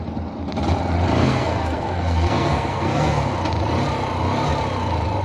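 Yamaha YBR125's single-cylinder four-stroke engine running at a standstill, its low note rising and falling gently as the throttle is worked, under a steady road hiss.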